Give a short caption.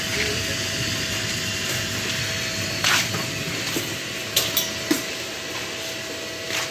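Homemade plastic-pelletizing machine running: its electric motor and belt drive give a steady hum with a constant whine.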